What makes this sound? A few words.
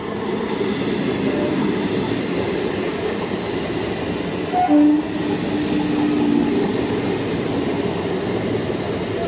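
train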